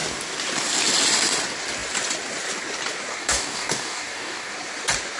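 Machete chopping into a small tree trunk: three sharp chops, two close together about three and a half seconds in and a third a second later, over a steady high hiss.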